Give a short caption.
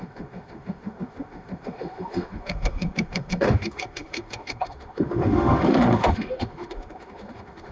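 A small engine running with a fast, even pulsing.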